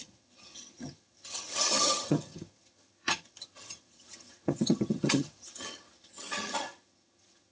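Hands handling a glass jar with a screw lid and the rubber and plastic tubes pushed through it: rustling and scattered clicks, a sharp knock about two seconds in, and a short clatter of knocks a little past halfway.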